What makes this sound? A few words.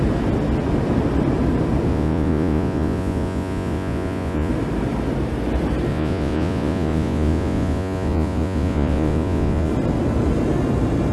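controller beeps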